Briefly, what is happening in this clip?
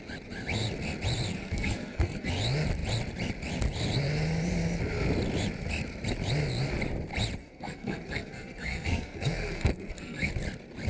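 Carisma GT14B 1/14-scale electric RC buggy, heard from a camera on its chassis, driving laps: the motor and drivetrain whine rises and falls with the throttle, over constant rattles and sharp knocks from the chassis and suspension on the track.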